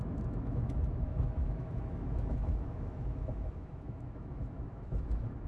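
Steady low rumble of a car being driven, engine and road noise heard from inside the cabin.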